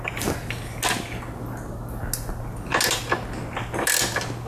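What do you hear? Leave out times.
Ratchet clicking in short strokes as a 10 mm triple-square bolt is backed out of a rear sway bar clamp. There are a few scattered clicks.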